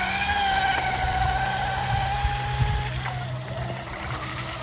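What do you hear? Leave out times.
Electric motor of a radio-controlled racing boat running across the water: a faint high whine that falls and rises in pitch a couple of times as the boat changes speed.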